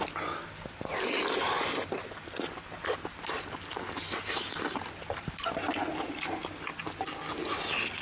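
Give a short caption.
Close-miked eating: chewing and biting on aged kimchi and rice soup, with a steady run of small wet mouth clicks.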